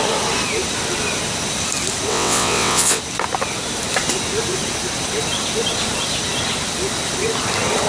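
Forest ambience with faint, scattered chirps and two sharp clicks close together about two and a half seconds in.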